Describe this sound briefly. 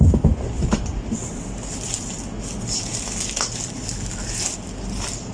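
Items being packed by hand into a cardboard carton: scattered knocks and thuds.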